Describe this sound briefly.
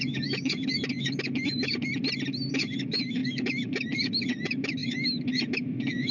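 A pair of peregrine falcons calling during a courtship bonding display in the nest scrape.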